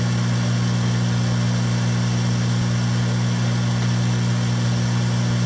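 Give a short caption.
Steady low electrical hum of a Red Sea Max 130 reef aquarium's pumps and equipment.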